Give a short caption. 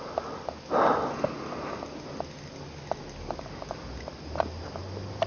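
Scattered light ticks and taps at an uneven pace.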